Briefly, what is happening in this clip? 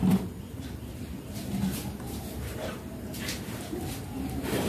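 Indian ringneck parakeet working at a dried popcorn cob with its beak: scattered small clicks, cracks and rustles.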